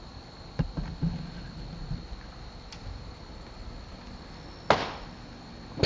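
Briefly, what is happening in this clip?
Storm-damaged old wooden barn's timber frame straining.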